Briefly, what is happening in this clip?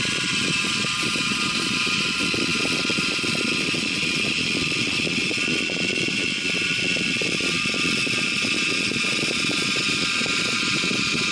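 Amewi Firestorm Pro micro RC helicopter's electric motors whining and its rotor whirring steadily.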